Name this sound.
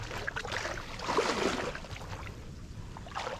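water splashing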